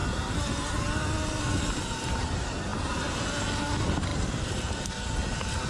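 Sur-Ron L1E electric dirt bike riding along a trail: the electric motor and drive whine, rising and falling in pitch with the throttle, over a heavy rumble of wind and tyres on dirt.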